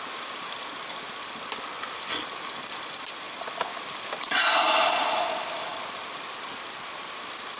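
Campfire crackling faintly with scattered small pops, and one sharp pop a little over three seconds in. About halfway through comes a louder breathy rush lasting about a second and a half, which fades out.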